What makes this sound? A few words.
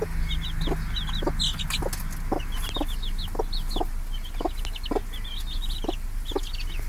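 chicken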